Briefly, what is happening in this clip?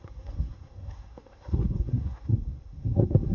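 Irregular low buffeting and rustling on an outdoor microphone, coming in uneven bursts.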